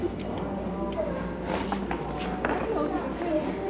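Indistinct background voices and chatter, with a few light knocks and rustles.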